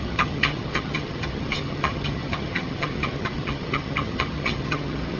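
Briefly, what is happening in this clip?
A football being juggled.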